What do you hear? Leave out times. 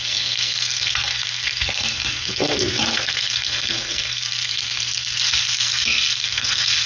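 Split sausages frying in butter in a cast iron skillet: a continuous sizzle with many small crackling pops, with metal tongs scraping and clicking against the pan as the links are turned.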